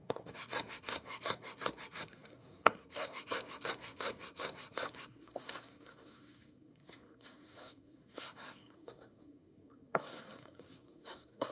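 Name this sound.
kitchen prep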